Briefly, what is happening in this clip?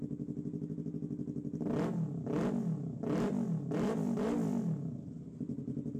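Yamaha R3's parallel-twin engine with a short replica Yoshimura Alpha slip-on exhaust, idling steadily.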